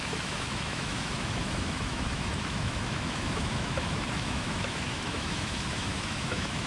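Bacon and sausages frying hard in a pan of hot oil, sizzling loudly as rainwater falls into the oil, with a few small pops, in steady rain.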